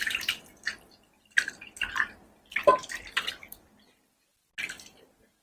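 Lontong sayur, coconut-curry broth with rice-cake chunks, poured from an aluminium pot into a glass bowl. A splashing pour of broth comes first. Then the rice cakes slide out in wet plops in three more spurts, the last near the end.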